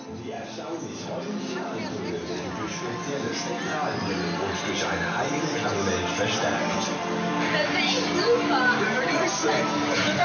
xmas-market, berlin, fun fair, december sounds
Berlin, Germany, 13 December 2010, 21:15